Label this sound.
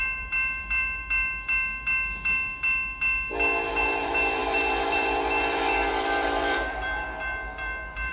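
crossing bell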